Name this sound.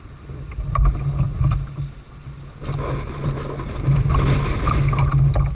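kayak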